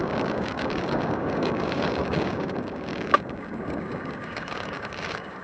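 Wind rushing over the microphone during an e-bike ride, easing off toward the end, with a single sharp click a little past halfway.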